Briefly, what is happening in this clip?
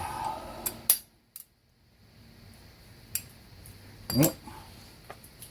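A few scattered light metallic clinks and taps of hand tools being handled.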